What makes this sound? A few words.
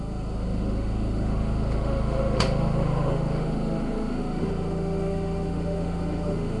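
lawn mower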